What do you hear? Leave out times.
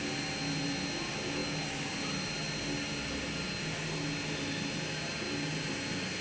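Electric micromotor handpiece driving an FUE extraction punch, running with a steady whir and hiss and a faint high tone, without letting up.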